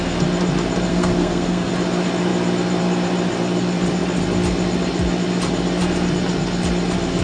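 Lotus 6-inch bench grinder running at speed: a steady electric-motor hum with light, irregular ticking. The grinder is vibrating a little on its left side, which the owner suspects comes from the mounting not sitting flat.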